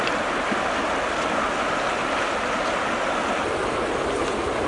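Shallow river rippling over stones, a steady, even rush of running water.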